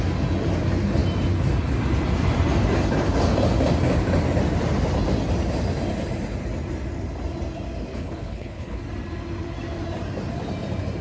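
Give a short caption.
Freight train flatcars rolling past close by: a steady rumble of steel wheels on rail with rapid clickety-clack over the rail joints. A faint steady whine comes and goes.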